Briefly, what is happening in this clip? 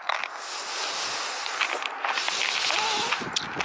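Footsteps of a person walking over rough grassy ground, with irregular clicks and crackles and a rustling that grows louder.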